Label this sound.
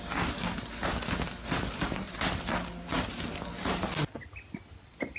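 taps, duckling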